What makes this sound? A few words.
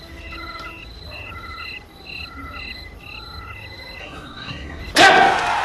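cricket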